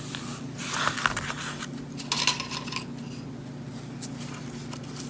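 Light handling noises, clicks, taps and scrapes of small objects being moved on a tabletop, in two short clusters about half a second in and near the middle, over a steady low hum.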